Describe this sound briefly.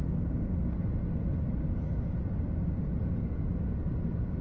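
Steady jet airliner noise: a continuous low rumble with several faint, steady whining tones above it, unchanging in level.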